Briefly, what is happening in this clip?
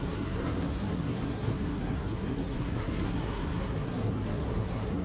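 Fishing boat under way: the engine drones steadily under water rushing past the hull, with heavy wind buffeting on the microphone.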